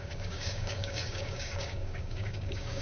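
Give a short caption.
Spice masala with freshly added tomato–green chilli purée being stirred with a spatula in an aluminium pressure cooker.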